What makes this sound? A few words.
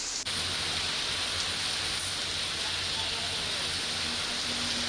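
rain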